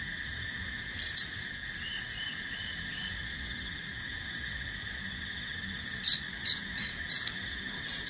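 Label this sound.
prinia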